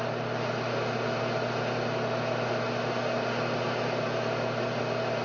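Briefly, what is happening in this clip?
Metal lathe running with its three-jaw chuck spinning a steel workpiece: a steady machine hum with several steady whining tones.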